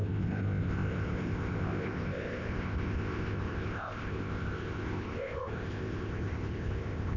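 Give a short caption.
Steady drone of a jump plane's engines and propellers heard from inside the cabin, with loud wind rushing in through the open jump door.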